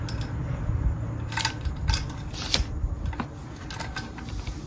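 A handful of light metallic clicks and taps, spread over a few seconds, as engine parts and tools are handled against a disassembled scooter engine's metal crankcase half.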